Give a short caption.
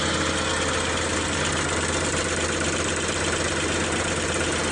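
CR708 common rail injector test bench running its warm-up stage: a steady machine hum from the bench's drive motor and high-pressure pump.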